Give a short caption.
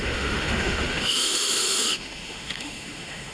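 Scuba diver breathing through a regulator underwater.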